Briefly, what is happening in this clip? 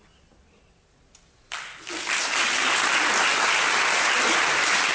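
A brief hush.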